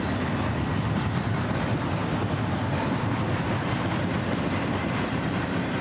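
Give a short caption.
Double-stack intermodal train of container well cars rolling past: a steady, unbroken rumble and rattle of steel wheels on rail.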